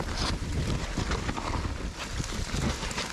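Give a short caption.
Wind buffeting the microphone of a camera on a mountain bike descending a wet dirt trail, over the hiss of the tyres and a run of knocks and rattles from the bike as it goes over bumps.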